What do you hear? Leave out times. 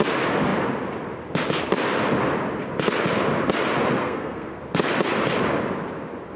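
Aerial firework shells bursting in a rapid sequence, each loud bang fading away quickly.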